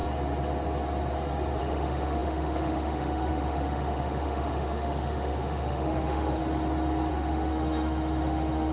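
Bobcat 337 compact excavator's diesel engine running steadily, heard close up from the operator's seat, with a steady whine over the engine hum.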